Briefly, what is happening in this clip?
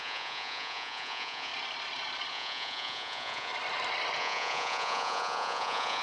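Sound-fitted model Class 47 diesel locomotive running, its DCC decoder playing a Class 47/4 engine sound (the Sulzer diesel) through the model's own small speakers.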